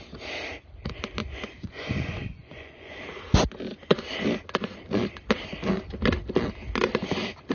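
Albainox "Glock"-style fixed-blade knife being worked through the hard rubber of an old tyre: irregular scraping and creaking as the steel blade cuts, with a sharp knock about three and a half seconds in.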